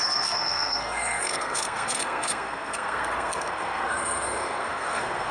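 Birds singing: several short, high rising chirps and a quick trill near the start, over a faint outdoor background.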